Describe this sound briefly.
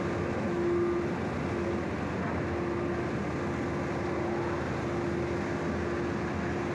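Wheat flour mill machinery, roller mills and their motors, running together as a loud, even drone with a steady hum.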